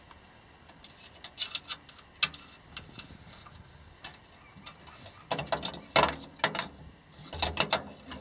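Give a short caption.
Small metal clicks, knocks and rattles of a volt gauge and its sheet-metal backing bracket being handled and pushed into a steel dash panel. They come in two clusters.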